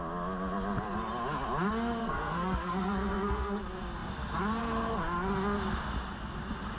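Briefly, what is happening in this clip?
125cc two-stroke motocross bike engine, heard from onboard, revving hard and dropping again and again as the rider accelerates, shifts and rolls off the throttle on the track.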